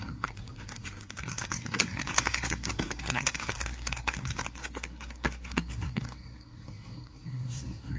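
Homemade paper squishy wrapped in clear tape being squeezed and handled, its paper and tape crinkling and crackling. The crackling starts about a second in, is densest between two and four seconds in, and dies away after about six seconds.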